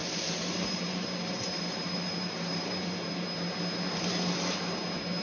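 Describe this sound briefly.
Dyson DC04 upright vacuum cleaner running steadily while picking up spilled dirt, with a thin high motor whine and a low hum. Its rushing hiss surges briefly several times.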